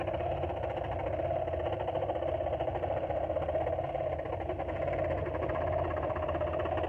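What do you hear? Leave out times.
Porter-Cable scroll saw running steadily, its reciprocating blade cutting through a thin wooden sheet as the piece is turned around the pattern.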